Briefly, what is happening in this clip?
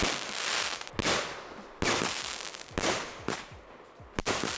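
A consumer firework battery (cake) firing: a rapid string of shots and bursts heard in choppy, cut-up segments.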